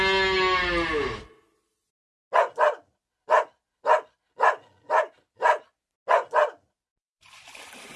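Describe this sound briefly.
Cows mooing: a short rising moo.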